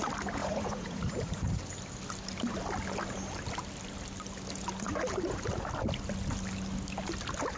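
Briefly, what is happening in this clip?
Canoe paddle strokes in calm river water: the blade dips and pulls with trickling drips off it, and sharp clicks and knocks come at irregular times.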